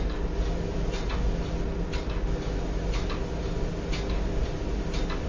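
Clock ticking quietly, about one tick a second, several ticks followed closely by a fainter second click, over a steady low room hum.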